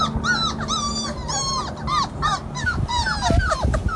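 Labrador retriever puppies whining: a run of short, high cries about two or three a second, breaking into more irregular falling whimpers about halfway through.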